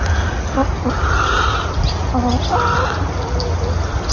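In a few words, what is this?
chicken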